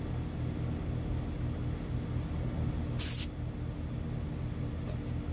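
A short, sharp hiss of refrigerant a little over two and a half seconds in, as the high-side hose fitting comes off the air conditioner's high-side service port. Under it the running condenser unit hums steadily.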